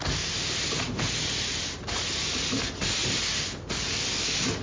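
A folded paper towel rubbed back and forth along the grain of a hardwood cutting board, spreading mineral oil in the finishing pass: five rubbing strokes of just under a second each, about one a second, ending near the end.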